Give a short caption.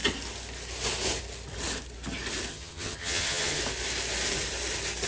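Thin plastic bag crinkling and rustling in irregular swells as green pepper strips are gathered into it and the bag is handled.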